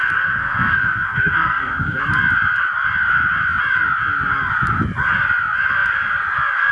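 Many crows cawing at once in a dense, unbroken chorus, with a brief lull about four and a half seconds in.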